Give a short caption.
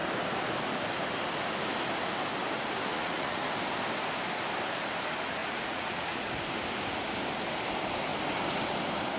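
Ocean surf breaking and washing up a sandy beach: a steady rushing wash that swells and eases slowly.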